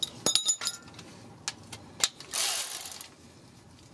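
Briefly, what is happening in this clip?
Socket ratchet clicking in repeated runs of quick clicks as a rear brake caliper bolt is turned by hand.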